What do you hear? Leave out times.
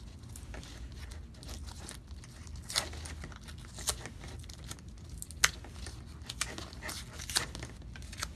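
Blue painter's tape being pulled off, torn and wrapped around straps, with intermittent ripping and crinkling and scattered sharp clicks and taps.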